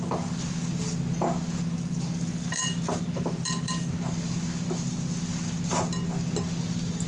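A glass mixing bowl clinking and knocking as a hand kneads a potato and chicken mixture in it: a few soft knocks and a few sharp ringing clinks, the loudest about two and a half seconds in, over a steady low hum.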